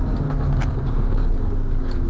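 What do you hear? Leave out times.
A car driving, its engine and tyre noise heard from inside the cabin through a dashcam.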